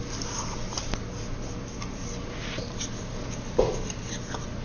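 Soft cookie dough being scooped out of a glass mixing bowl with a plastic measuring cup and worked by hand: faint scraping and rubbing, with a few light clicks and a short knock about four seconds in.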